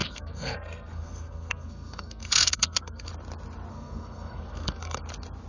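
Hemi V8 engine running at low revs, a steady low pulsing rumble, as the car slows to a near stop and the engine settles to idle. Scattered sharp clicks and scraping sounds ride over it, loudest about two and a half seconds in.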